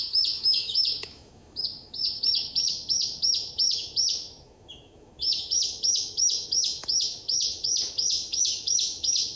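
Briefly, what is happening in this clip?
Domestic chicks peeping.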